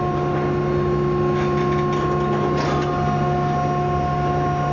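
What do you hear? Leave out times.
Railcar mover pushing a string of tank cars slowly and continuously in progressor mode: a steady machine hum, with a few short clicks and creaks from the cars' running gear.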